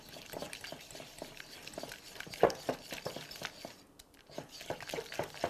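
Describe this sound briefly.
Wire balloon whisk beating lumpy, not-quite-softened cream cheese in a ceramic bowl, the wires clicking and scraping against the bowl with each quick stroke.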